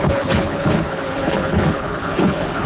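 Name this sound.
wasp swarm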